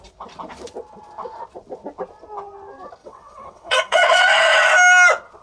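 Kienyeji (indigenous Kenyan) rooster crowing once, loudly, about four seconds in, the call falling in pitch at its end. Quieter clucking from the chickens comes before it.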